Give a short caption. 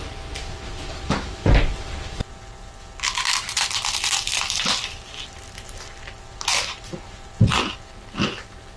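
A few separate knocks.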